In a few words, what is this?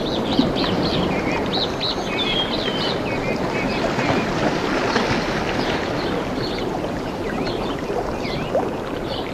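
ocean waves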